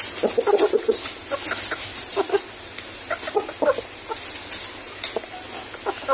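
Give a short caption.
Free-ranging chickens, a rooster and hens, foraging in dry leaf litter: rustling and pecking come in bursts, with soft clucks among them.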